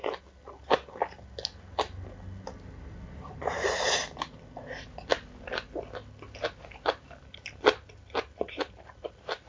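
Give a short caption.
Close-miked eating of jjajang ramen noodles.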